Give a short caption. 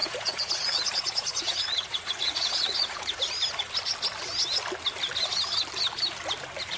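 Steady rain falling.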